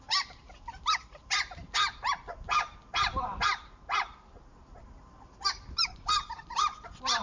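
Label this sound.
puppy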